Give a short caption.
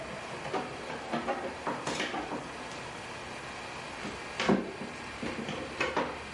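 Clear plastic containers being handled on a tabletop: scattered knocks, clicks and rubbing.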